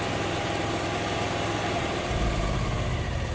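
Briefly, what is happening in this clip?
Onan 5500 RV generator running steadily, now with its overfilled factory oil lowered to the proper level so it no longer sputters and dies.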